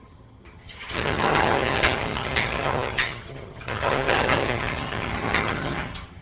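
A shop door being opened: a long scraping, rattling noise with regular knocks about twice a second.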